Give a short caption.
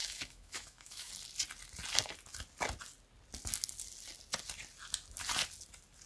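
Sticky slime made from mouse-glue paste with polystyrene foam beads being kneaded and pulled apart by hand: faint, irregular sticky tearing and crackling as the beads squash and the still-tacky mass stretches.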